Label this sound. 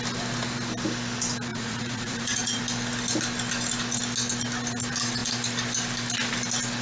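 spoon stirring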